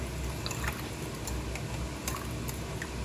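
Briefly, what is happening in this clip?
A wooden spoon stirring a thick soy-sauce seasoning sauce in a bowl: liquid sloshing, with scattered small clicks of the spoon against the bowl, over a steady low hum.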